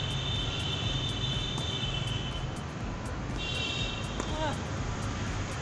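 Jet aircraft engine noise: a steady low rumble under a high whine of several close steady tones, which breaks off about two and a half seconds in and returns about a second later. A few short bird chirps are heard near the start and again about four and a half seconds in.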